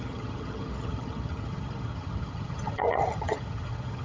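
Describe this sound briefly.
Mostly quiet, with a steady low hum.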